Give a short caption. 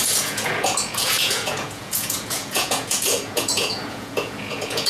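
Small metal scissors snipping clear sellotape around the rim of a glass bottle: a run of faint, irregular snips and clicks.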